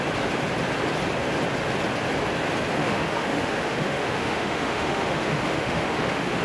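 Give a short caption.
A steady, even rushing noise, like heavy rain or running water, holding constant throughout.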